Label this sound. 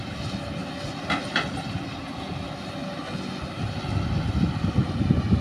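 excavator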